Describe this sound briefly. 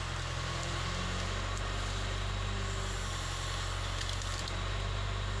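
John Deere 410B backhoe's diesel engine running steadily while its jaw bucket grabs brush, with branches cracking and snapping a few times.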